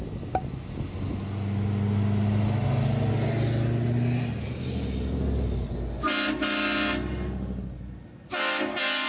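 Duramax diesel pickup engine running as the truck drives past, then its onboard train horns blasting twice: a chord of several tones, one blast of about a second and a second, longer blast a couple of seconds later.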